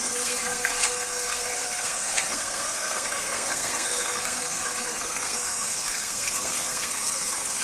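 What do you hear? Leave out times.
Tap water running steadily from a mixer faucet into a sink while soapy hands are rubbed under the stream, with light splashes.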